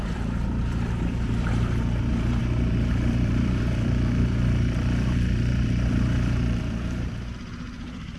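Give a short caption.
Small boat's outboard motor running steadily under way, with water rushing along the hull.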